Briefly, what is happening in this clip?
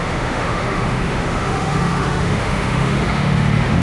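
Street traffic.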